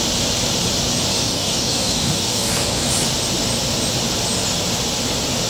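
Steady, even high-pitched outdoor background hiss with no calls or distinct events.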